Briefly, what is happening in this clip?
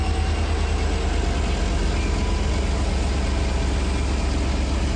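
EMD diesel locomotives, a Western Pacific GP20 leading an FP9A, working under load with a steady deep engine drone as the train passes.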